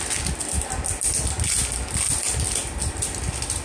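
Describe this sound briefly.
Plastic snack wrappers crinkling as small wrapped sweets are unwrapped by hand, with irregular sharp crackles.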